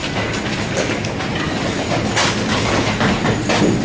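A steady mechanical hum over a rushing rumble, with a few faint knocks and scuffs.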